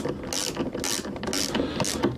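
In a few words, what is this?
ratchet wrench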